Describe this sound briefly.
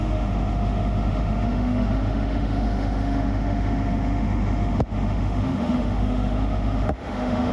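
Class 43 HST power car's diesel engine running steadily at a standstill, a loud, even hum.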